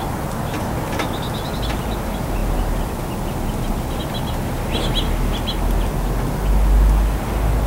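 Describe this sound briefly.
Finches chirping at a seed feeder.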